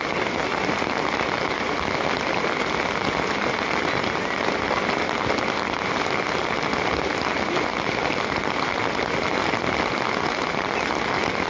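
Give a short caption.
Steady rain, a dense even patter of raindrops.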